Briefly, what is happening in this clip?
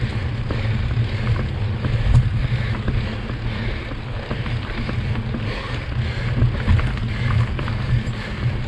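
Mountain bike ridden over a dirt trail: a steady rumble of wind on the microphone and tyres rolling, with frequent small clicks and rattles from the bike.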